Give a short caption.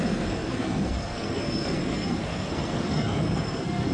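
Airport apron noise: a continuous rushing rumble with a thin, steady high-pitched whine over it, as from aircraft or ground machinery running nearby.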